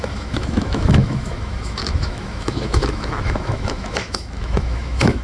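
A paper gift bag being handled: rustling and crinkling paper with a few sharp clicks and knocks scattered through.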